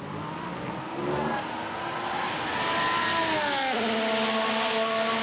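Ferrari F1-75 Formula 1 car's turbocharged V6 engine running, growing louder as it nears. Its pitch glides down about two and a half to three and a half seconds in, then holds steady.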